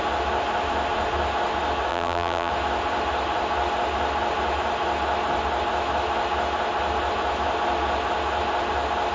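Steady mechanical whir of a running movie film projector, its motor and fan giving an even hiss with a faint steady tone over a low pulsing hum.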